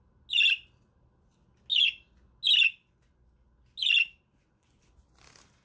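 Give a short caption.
Budgerigar chirping.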